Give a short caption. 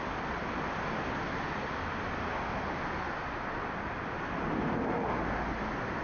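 Jet engines of a twin-engine airliner running on the runway, heard from a distance as a steady rush over wind rumble.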